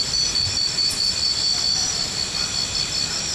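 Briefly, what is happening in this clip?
Insects trilling steadily.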